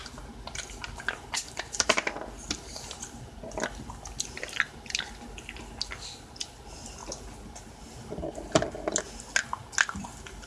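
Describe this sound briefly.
A Shiba Inu chewing a small milk-flavoured bone-shaped chew, its teeth making irregular crunches and clicks, with short pauses.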